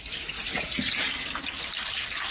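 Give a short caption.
Water pouring in a thin stream from a plastic bowl onto lentils, mince and spices in a metal cooking pot.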